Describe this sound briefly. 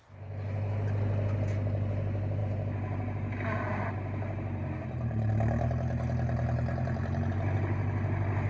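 Massey 50 tractor engine running steadily.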